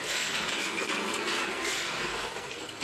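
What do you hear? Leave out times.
Automatic candy packing line running: a multihead weigher and vertical form-fill-seal bagger with a continuous mechanical rattle and rapid clacking as wrapped candies drop through the steel weigh hoppers.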